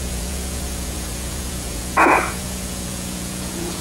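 Steady hum and hiss of an open space-to-ground radio channel, with one brief burst of noise over the link about two seconds in.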